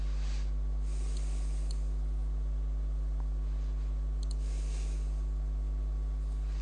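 Steady electrical mains hum from the recording setup, a low drone with a ladder of overtones, at an even level. A few faint computer-mouse clicks come through it, about one and a half seconds in, at two seconds, and again about four and a half seconds in.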